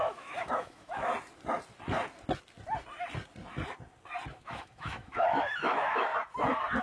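Gorillas calling during a fight: a fast run of short barks and grunts, with a louder, rougher cry about five and a half seconds in.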